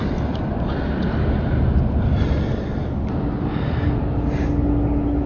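A steady low engine drone, with a steady hum joining about three seconds in, plus a few soft rustles.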